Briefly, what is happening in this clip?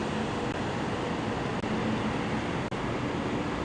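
Steady hum of city traffic heard from high above the streets: an even, unbroken wash of noise.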